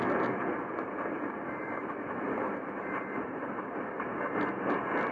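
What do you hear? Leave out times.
Radio receiver static: a steady hiss cut off above about 3 kHz, scattered with crackling clicks, from a weak, distant signal being sought.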